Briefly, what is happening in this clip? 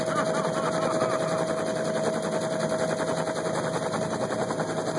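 Helicopter running, heard from aboard the open cabin: a rapid, steady beat of rotor blade slap over a constant engine whine.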